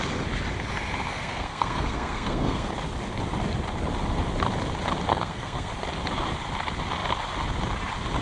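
Wind buffeting the camera's microphone, with the steady hiss of skis sliding over packed snow while being towed up a drag lift, and a few faint scrapes.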